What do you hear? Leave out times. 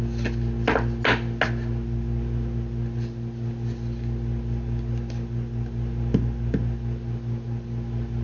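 Low, steady electrical hum with a few short, light clicks or taps.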